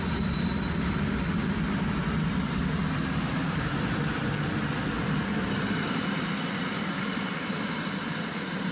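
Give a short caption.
Aérospatiale Lama helicopter's Turbomeca Artouste turboshaft engine running during start-up, with a steady high-pitched turbine whine.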